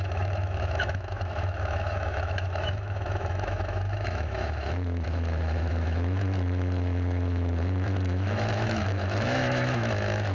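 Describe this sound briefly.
Enduro motorcycle engine running under load off-road, its pitch rising and falling as the throttle opens and closes.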